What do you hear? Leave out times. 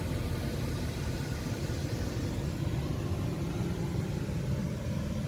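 A steady low mechanical rumble and hum, unchanging throughout.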